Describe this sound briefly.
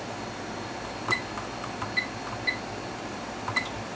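Hewlett-Packard 3458A 8.5-digit multimeter beeping as its front-panel range keys are pressed: about five short, high beeps at uneven intervals, some with the click of the key.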